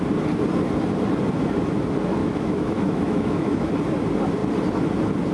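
Steady cabin noise inside a Boeing 737-800 on final approach: an even, low rumble of airflow and its CFM56 engines, with no distinct events.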